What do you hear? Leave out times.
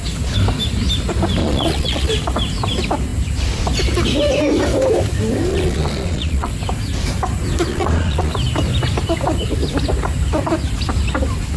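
A flock of free-range chickens clucking as they forage.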